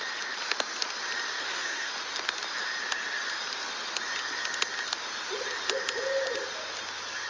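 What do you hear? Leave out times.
Night nature ambience.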